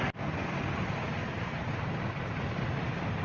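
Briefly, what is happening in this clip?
Passenger jeepney engine and cabin noise heard from inside while riding slowly.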